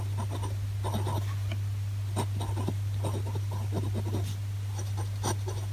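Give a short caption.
Glass pen with a spiral-grooved glass nib scratching on paper in many short strokes as cursive words are written by hand, over a steady low hum.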